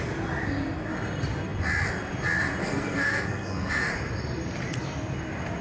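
A bird cawing repeatedly, a run of short calls about two-thirds of a second apart, fainter at first and loudest from about one and a half seconds in.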